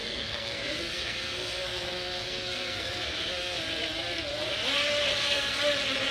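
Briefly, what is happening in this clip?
Small remote-control boat's motor running with a steady whine that wavers slightly in pitch, over a hiss of spray as it cuts through the pool water towing a board.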